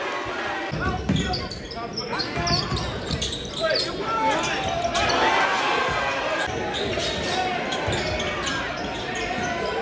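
Live basketball game sound in a large gym: a ball bouncing on the hardwood court and indistinct voices of players and crowd. Short high squeaks come between about one and a half and three and a half seconds in, typical of sneakers on the court.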